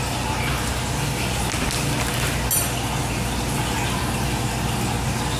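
Steady low background noise with a hum underneath, broken by a few faint clicks about one and a half and two and a half seconds in.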